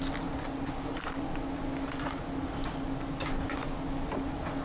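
Trading cards being handled and flicked through: a string of light, irregular clicks and taps as the cards slide and knock against one another, over a faint steady hum.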